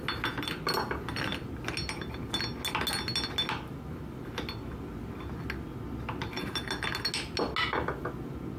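Steel parts of a Linotype Model 5 linecaster's knife block clicking and clinking as its selector wheel is rolled against the bench: a run of small metallic clicks, a pause of a few seconds, then another cluster of clicks near the end.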